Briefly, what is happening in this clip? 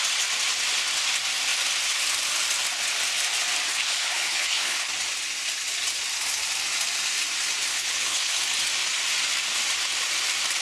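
Several Lionel O-gauge toy trains running at once on three-rail tinplate track.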